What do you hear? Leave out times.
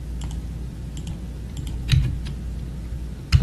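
Sparse, isolated keystrokes on a computer keyboard.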